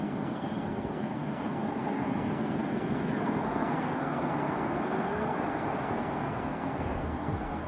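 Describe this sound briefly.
Single-deck diesel city bus pulling away and driving past, its engine running under load, with road and traffic noise.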